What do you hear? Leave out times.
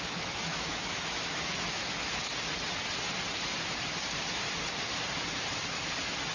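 Steady rain falling, an even hiss with the odd louder drop.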